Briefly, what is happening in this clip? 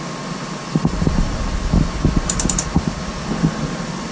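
Keystrokes on a Sony VAIO laptop keyboard.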